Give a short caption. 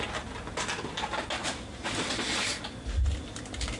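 Foil trading-card packs crinkling and tearing as they are ripped open and handled, with irregular crackles and a few dull knocks on the table.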